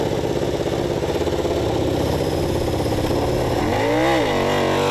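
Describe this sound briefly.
Two-seater Ducati MotoGP race bike's V4 engine idling.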